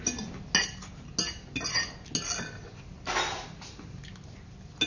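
Metal fork clinking and scraping against a plate while scooping up rice: a string of short, sharp clinks, with one longer scrape a little past three seconds in.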